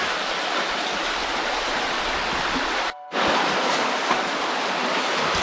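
The River Wye rushing steadily over its rocky bed, with a brief break about two and a half seconds in.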